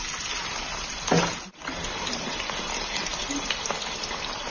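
Cut potato chips deep-frying in hot oil in a metal karahi: a steady hiss with fine crackling. It cuts out briefly a little under two seconds in, then carries on.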